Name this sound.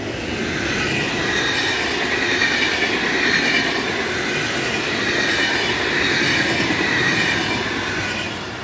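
train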